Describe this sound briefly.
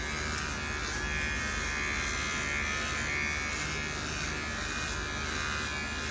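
Cordless electric hair clipper buzzing steadily as it shaves the fur off a dog's belly, clipping the skin bare before a spay operation. The buzz shifts slightly as the blade moves through the coat.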